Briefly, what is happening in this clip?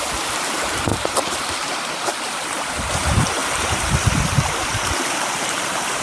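A small rocky stream rushing and burbling steadily.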